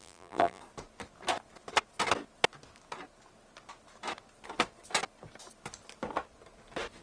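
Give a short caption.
Makeup compacts and palettes clacking against one another and against a clear acrylic drawer as they are set back in, a long run of irregular sharp clicks and knocks, some in quick clusters.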